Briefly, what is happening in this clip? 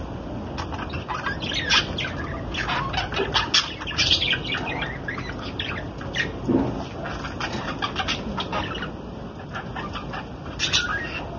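A flock of budgerigars chattering.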